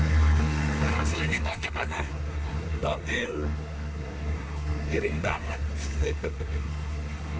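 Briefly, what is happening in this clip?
Isuzu Elf minibus's diesel engine working hard under load, loud, its pitch stepping up and down as it climbs.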